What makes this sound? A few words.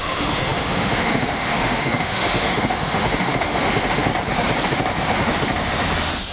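train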